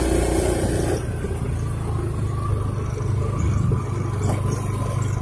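Honda Click scooter's single-cylinder four-stroke engine running steadily as it rides off, a low hum with road noise. A higher hiss drops away about half a second in and the sound settles softer.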